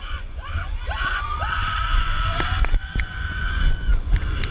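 Riders on a Vekoma suspended looping coaster yelling, then one long high scream held for about three seconds, as the train drops. Under it are a steady low rumble of wind on the microphone and the running train, and sharp rattling clicks from the train in the second half.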